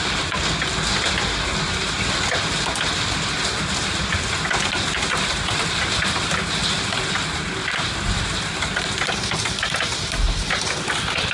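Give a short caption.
Heavy hail shower: a steady hiss of hail and rain with sharp, irregular clicks of hailstones striking hard surfaces. The downpour grows steadily louder as it goes on.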